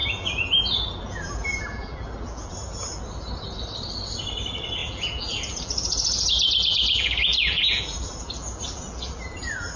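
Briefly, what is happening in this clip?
Birds chirping and singing.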